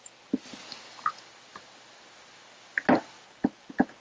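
Clicks from a computer being operated while a date is entered: a few faint ones, then four sharper clicks about a third of a second apart near the end, the first the loudest.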